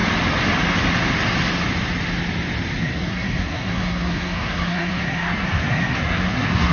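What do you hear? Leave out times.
Small waves breaking and washing up a sandy beach.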